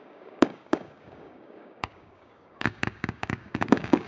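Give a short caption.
Fireworks going off.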